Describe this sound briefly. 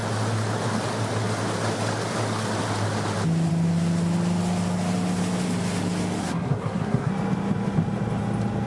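Bass boat's outboard motor running at speed, with rushing water from the wake and wind on the microphone; the engine tone steps to a new pitch a few times.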